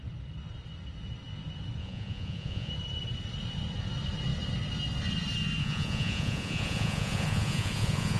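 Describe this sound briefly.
Jet airliner's engines at takeoff power.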